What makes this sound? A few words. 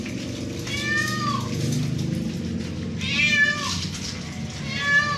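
cat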